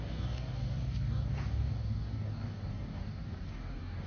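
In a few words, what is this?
car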